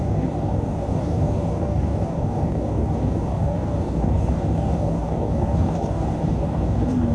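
Steady low rumble of a city bus's engine and running gear, heard from inside the passenger cabin.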